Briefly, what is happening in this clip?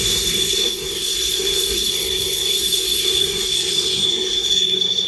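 Nakamura WT300 CNC turning centre spinning a crankshaft at speed: a steady machine hum with a high whine and hiss above it.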